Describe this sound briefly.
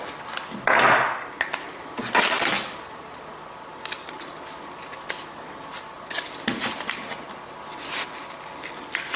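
Short steel-tube offcuts and tape being handled on a work table.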